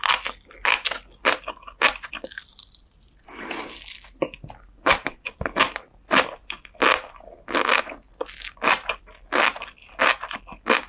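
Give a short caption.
Close-miked chewing of flying fish roe and sea grapes.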